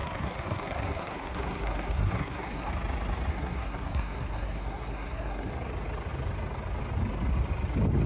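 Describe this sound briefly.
Scania truck's diesel engine idling steadily, with a low rumble and a steady whine, and occasional low thumps.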